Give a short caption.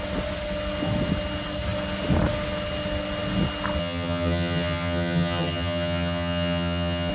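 Steady machine drone with several fixed humming tones, like running engines or powered equipment.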